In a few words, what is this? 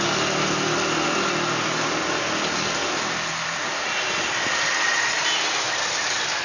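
vehicle engine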